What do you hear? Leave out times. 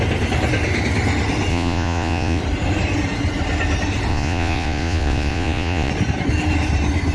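Norfolk Southern intermodal freight train's container well cars rolling past at close range: a steady rumble and clatter of wheels on the rails.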